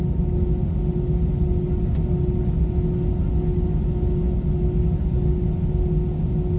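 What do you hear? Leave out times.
Airbus A320 jet engines heard from inside the cabin while taxiing: a steady hum over a low rumble.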